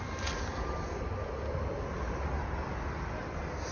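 Steady low rumble of distant engine noise, with no clear start or stop.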